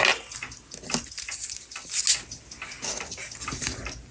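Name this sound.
watchmaking tools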